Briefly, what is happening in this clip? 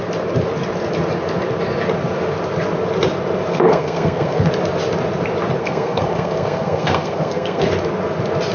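Puppies playing on a tiled floor: scattered clicks, scuffles and knocks over a steady hum.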